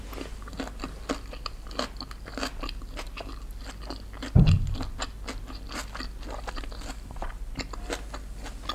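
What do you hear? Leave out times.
Close-miked chewing of sushi rolls: a steady run of small crisp crunches and mouth clicks.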